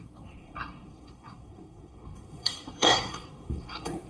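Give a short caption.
Close-miked chewing of a mouthful of rice, beans and stewed beef, with a few sharp clinks of a metal spoon against the plate.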